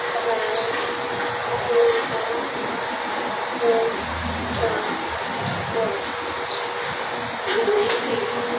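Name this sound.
dental instruments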